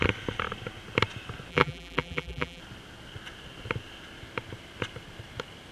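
Handling noise from a handheld camera being carried around a parked car: irregular light ticks and taps over a faint steady hiss, busiest in the first two or three seconds and then sparser.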